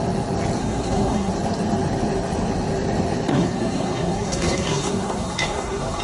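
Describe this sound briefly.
Broth boiling steadily in a stainless saucepan on an electric hot plate, a low bubbling hiss.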